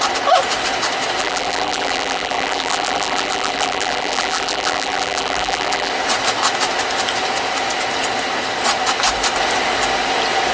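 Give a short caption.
Crunching of frozen chocolate churro-flavoured Kkobuk Chip corn snacks being chewed close to the microphone: many quick, crisp crackles.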